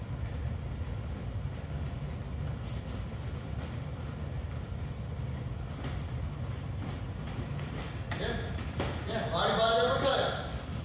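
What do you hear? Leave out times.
A steady low room rumble in a large gym.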